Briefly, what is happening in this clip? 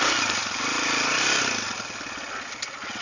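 Dirt bike engine revving in repeated bursts, rising and falling as a rider works through thick mud.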